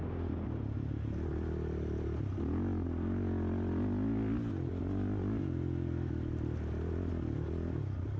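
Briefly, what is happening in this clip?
2004 Honda TRX450R quad's single-cylinder four-stroke engine revving up and down over and over as it is ridden hard along a dirt track, with the throttle opened and closed through the turns and rises.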